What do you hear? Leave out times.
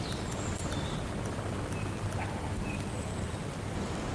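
Birds singing in woodland.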